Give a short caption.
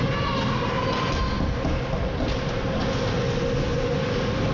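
Ice hockey game heard from the goal net: skates scraping the ice and sticks clacking, with distant shouts over the rink's steady low hum.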